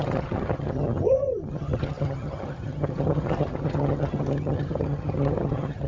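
Mountain bike descending a dirt trail at speed: a steady rush of wind on the action camera's microphone with tyre and trail noise. About a second in, the rider gives one whooping "woo!" that rises and falls in pitch, reacting to a jump.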